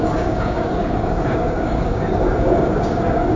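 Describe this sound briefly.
Metro train running, heard from inside the carriage: a steady rumble with a constant hum over it.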